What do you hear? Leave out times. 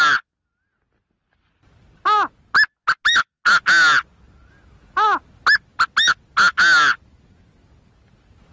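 Gà gô game bird calling.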